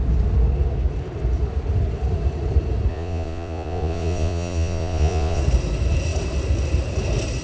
Sound effects > Natural elements and explosions
Wind of Humahuaca / Viento en humahuaca
viento en humahuca, haciendo vibrar los cables de una antena de telecomunicacione. grabado en mono con saken cs3 y sounddevices 744 --------------------------------------------------------------------------------------------------------------------------- Wind in Humahuca, vibrating the cables of a telecommunications antenna. Recorded in mono with Saken CS3 and SoundDevices 744
rustle, argentina, nature, storm, wind, viento, puna, humahuaca, field-recording, jujuy, gusts